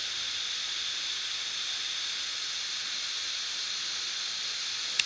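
Steady hiss of recording noise, with one sharp click about four and a half seconds in.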